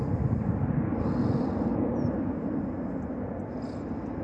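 Twin GE90-115B turbofans of a Boeing 777-300ER at takeoff thrust during the takeoff roll, a steady deep rumble that eases a little toward the end.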